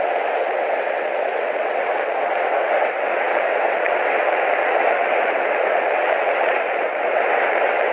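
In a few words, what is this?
hiss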